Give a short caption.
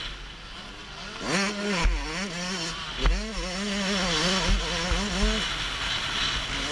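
Two-stroke motocross bike engine at race throttle, revving up and dropping back again and again through the gears, over a steady rush of wind.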